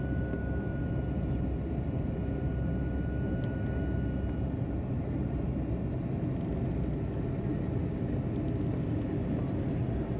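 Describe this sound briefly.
Airliner cabin noise during descent: a steady drone of engines and rushing air.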